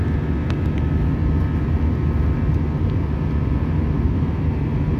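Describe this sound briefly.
Steady cabin noise inside an Airbus A320 in flight: a deep, even rumble of engines and rushing air with a faint steady whine over it.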